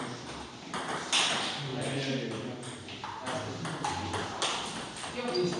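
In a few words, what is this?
table tennis ball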